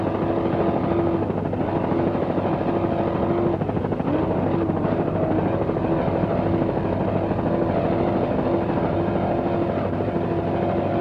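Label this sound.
engine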